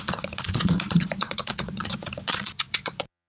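Computer keyboard typing: a quick, dense run of keystrokes that stops suddenly about three seconds in.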